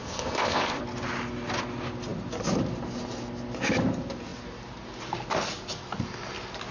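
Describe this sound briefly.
Handling knocks and clicks as a spool of flux-cored welding wire is mounted on the spindle in a Miller-Matic MIG welder's wire-feed compartment: about half a dozen separate knocks.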